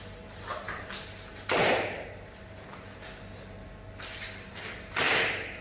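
Two sharp slap-like impacts, about three and a half seconds apart, each dying away with a short echo off the hall.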